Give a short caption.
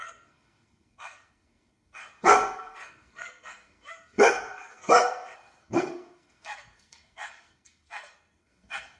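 Dogs barking over and over: loud barks come in clusters of two to four, and fainter, higher yaps fall between them.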